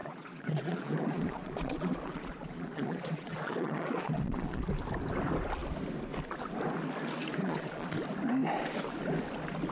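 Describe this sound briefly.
Kayak paddle blades splashing and dipping in short, uneven strokes, with water rushing against an inflatable kayak as it is paddled upstream into a shallow rapid.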